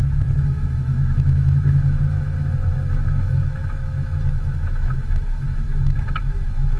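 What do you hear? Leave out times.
Subaru Impreza's 1.8-litre naturally aspirated flat-four engine running, heard inside the stripped, caged cabin.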